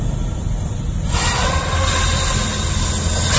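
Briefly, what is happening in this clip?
Oxy-LPG cutting torch hissing as it cuts about 10 mm steel.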